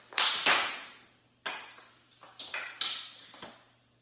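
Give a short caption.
Hockey sticks striking and scraping on a hardwood floor in a game of indoor hockey: a series of sharp, irregular hits and scrapes.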